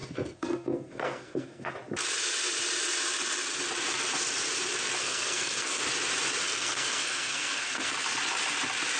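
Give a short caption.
Uncooked rice poured from a bag into a clear plastic storage bin.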